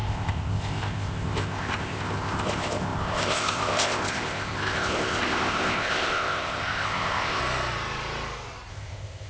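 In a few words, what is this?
UTV engine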